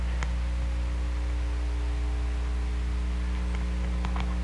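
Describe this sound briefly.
Steady low electrical hum from the sound system.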